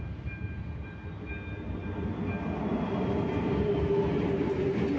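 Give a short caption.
Diesel-hauled freight train passing: a diesel locomotive runs as it approaches, with steady high tones in the first part. Later, loaded tank wagons roll past close by, their wheels squealing and clacking over the rail joints.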